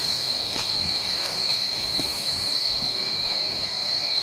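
Steady high-pitched chorus of night insects, with a few faint footsteps crunching on leaf litter.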